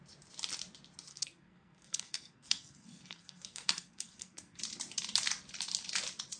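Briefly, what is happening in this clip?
Thin clear plastic bag crinkling as it is unwrapped from a small action camera by hand.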